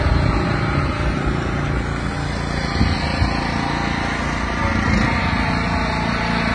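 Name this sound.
lawn mower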